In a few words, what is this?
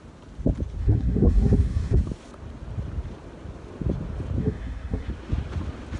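wind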